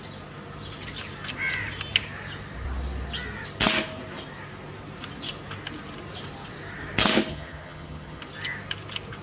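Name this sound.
air rifle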